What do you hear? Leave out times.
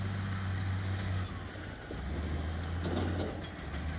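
Crawler bulldozer's diesel engine running with a steady low note that shifts several times as the load changes.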